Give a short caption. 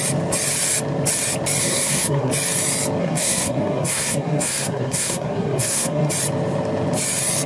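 Paint spraying.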